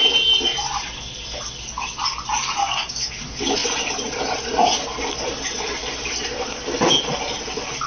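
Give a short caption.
Kitchen tap running steadily into a stainless steel sink while glasses are scrubbed and rinsed by hand. Dishware clinks against the sink now and then, with a few louder knocks.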